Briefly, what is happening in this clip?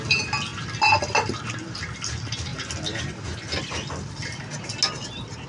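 Metal clinks and taps of a spanner working the nuts and fittings of an old stationary diesel engine, with bolts being tightened.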